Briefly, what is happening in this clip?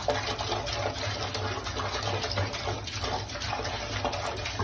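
Water running steadily from a sink tap and splashing into the basin.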